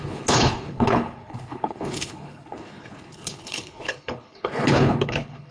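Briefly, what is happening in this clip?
Hammer blows on a thin steel punch held against the wooden handle of an old butcher knife.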